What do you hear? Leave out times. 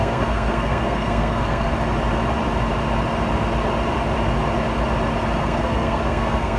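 Steady cabin noise of a Boeing 717-200 airliner on the ground.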